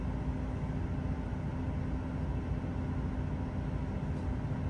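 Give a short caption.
Class 166 diesel multiple unit running, heard from inside the carriage: a steady low rumble from its underfloor diesel engine and transmission.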